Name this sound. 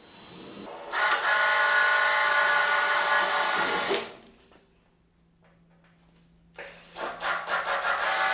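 cordless drill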